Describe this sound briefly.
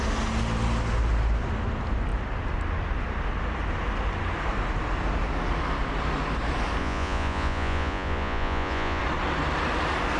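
City street traffic: a steady rumble of road vehicles with several cars passing one after another.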